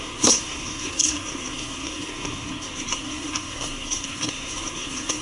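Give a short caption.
Close-miked eating sounds: soft wet mouth clicks and chewing of spicy food eaten by hand.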